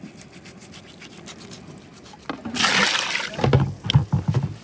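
Water gushing into a steel bowl of cut pork-head pieces, starting a little past halfway, followed by heavy splashing and sloshing in the bowl.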